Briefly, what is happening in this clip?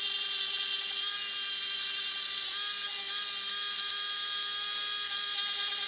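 Small handheld electric rotary tool running with a steady whine as it works a small silver lighter part.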